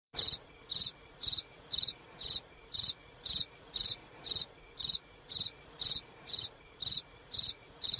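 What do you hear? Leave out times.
Penguins calling: a run of loud, pitched calls that glide up and down.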